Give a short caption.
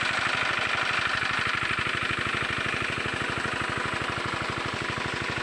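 Old Chinese-made single-cylinder diesel engine driving a water pump, running steadily with a fast, even firing beat. Water gushes from the pump's outlet pipe.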